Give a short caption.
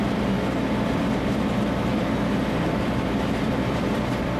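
Homebuilt selective laser sintering printer running as its laser head traces a layer of a gear: a steady machine hum with a low tone that drops out and comes back as the head moves.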